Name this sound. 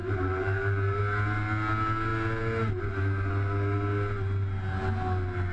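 motorcycle engine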